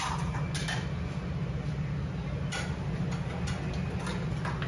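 Eatery-front ambience: a steady low hum with about ten irregular light clinks of dishes and utensils scattered through it.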